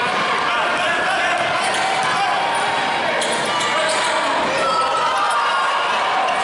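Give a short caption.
A basketball dribbled and bounced on an indoor court during play, over steady, overlapping chatter and calls from players and spectators, echoing in a large sports hall.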